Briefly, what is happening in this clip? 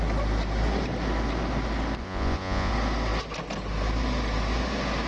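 2001 John Deere 410G loader backhoe's four-cylinder turbocharged diesel engine running steadily while the backhoe arm digs and swings soil, its loud drone dipping briefly several times.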